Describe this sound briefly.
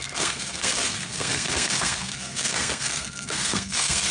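Plastic shopping bags rustling and crinkling as they are handled, in an irregular run of crackles.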